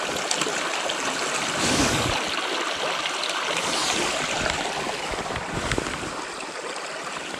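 Small woodland stream running steadily over snags and stones, with brief louder splashes about one and a half and three and a half seconds in as released fish are dropped back into the water.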